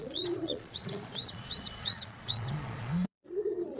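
Pigeons calling: low, arching coos under a rapid run of short, high, rising peeps, about four a second, typical of a squab's begging cheeps. The sound cuts out abruptly for a moment near the end.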